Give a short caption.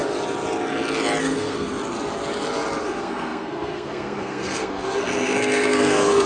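Virginia Racer division stock car engines racing around an oval short track.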